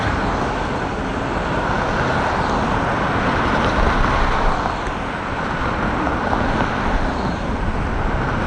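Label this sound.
traffic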